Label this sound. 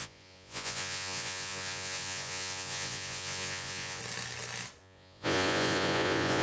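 arc welder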